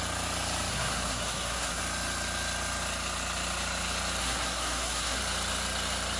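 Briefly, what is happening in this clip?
A 6500 W diesel generator's single-cylinder air-cooled diesel engine runs steadily, just after starting, with a loud, even low drone.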